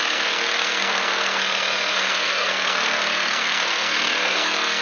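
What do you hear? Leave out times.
Stock garden tractor engine running hard under load while pulling a stoneboat sled, loud and steady, its pitch wavering a little.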